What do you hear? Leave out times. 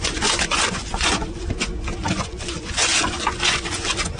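Plastic packing wrap crinkling and rustling in many small, irregular crackles as it is pulled and handled at a lawn mower's handle console.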